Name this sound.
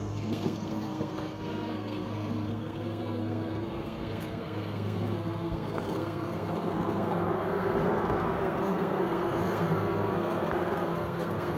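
honey bees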